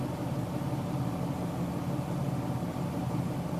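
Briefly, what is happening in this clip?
Steady hum of a car driving at highway speed: engine drone and tyre noise on the road, unchanging throughout.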